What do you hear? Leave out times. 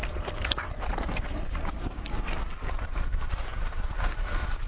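Close-miked eating: biting and chewing sauce-glazed skewered meat, with many sharp clicks and crackles through the chewing over a steady low rumble.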